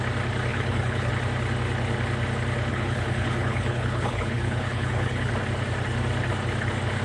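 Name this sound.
diesel engine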